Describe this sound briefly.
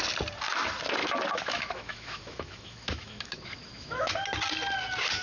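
Bamboo being split with a machete: repeated sharp cracks and knocks as the blade is driven into the tube and the culm splits apart.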